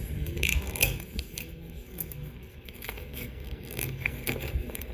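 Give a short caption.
Buck 119 hunting knife and its leather sheath being handled and the knife drawn out: leather rubbing and scraping with scattered clicks and taps.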